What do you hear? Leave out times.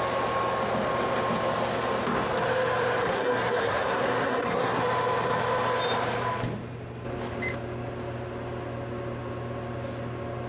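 Convection oven fan running with a steady hum, broken by a few light metallic clanks of baking trays being slid onto the oven racks.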